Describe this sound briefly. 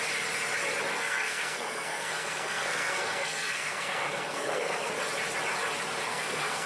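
CNC plasma cutting table (MTA FineCut-1530S) cutting steel plate.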